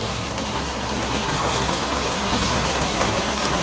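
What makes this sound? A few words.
rain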